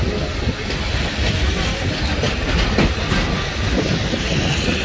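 Passenger train running on the track, heard from aboard a coach: a steady low rumble with the clickety-clack of the wheels over the rails.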